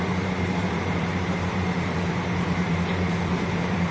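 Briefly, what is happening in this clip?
Steady low hum filling the space.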